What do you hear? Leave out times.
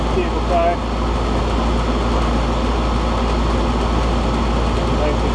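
Air-conditioning condenser fan running with a steady drone and a constant low hum, while the unit's compressor is not running.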